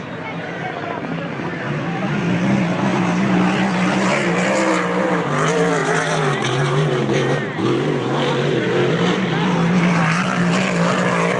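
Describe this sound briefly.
Racing powerboat engines running at speed across the water.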